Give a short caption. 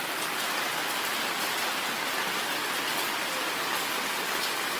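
Steady rain falling on ground and floodwater: an even hiss with faint scattered drop ticks.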